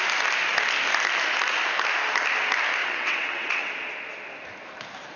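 Audience applauding in a hall, dense clapping that fades away over the last couple of seconds.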